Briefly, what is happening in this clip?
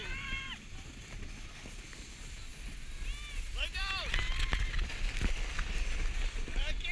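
Several riders screaming and whooping in rising-and-falling cries as a chain of snow tubes slides down a snow run, over a steady low rumble of wind on the camera's microphone.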